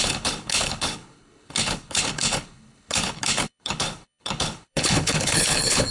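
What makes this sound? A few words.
typewriter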